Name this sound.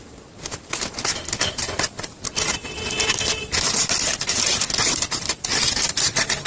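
crepe paper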